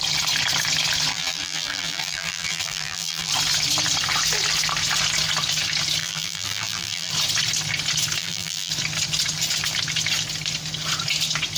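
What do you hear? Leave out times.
Peeled hard-boiled eggs frying in very hot oil in a wok.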